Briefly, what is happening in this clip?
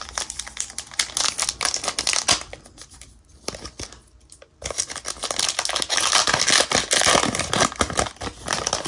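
Foil wrapper of an NBA Hoops trading card pack crinkling and tearing as it is pulled open by hand.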